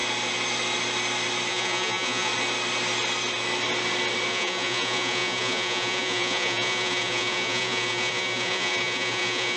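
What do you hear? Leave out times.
Bandsaw running steadily with its dust collector drawing through the hose while the blade cuts a western red cedar paddle blank.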